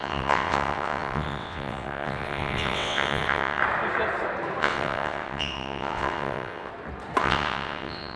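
Badminton rackets striking shuttlecocks, several sharp irregular cracks with some of the loudest near the end, mixed with short high squeaks of sports shoes on the wooden court floor. Behind them is the chatter of players echoing in a large sports hall.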